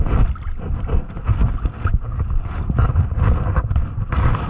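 Wind buffeting the microphone in uneven gusts, with shallow seawater sloshing and lapping close below it.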